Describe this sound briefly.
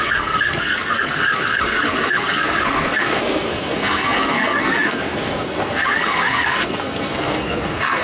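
A fishing reel clicking rapidly as line is wound in after a hooked bat ray.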